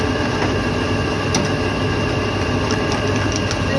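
Steady electric hum of a plastic-plate moulding press, with a few sharp metallic clicks and taps as a metal hand tool pries moulded plates loose in the mould.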